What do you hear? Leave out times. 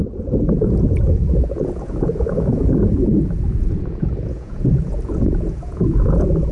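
Muffled, low rumbling and gurgling of water moving around a camera held underwater.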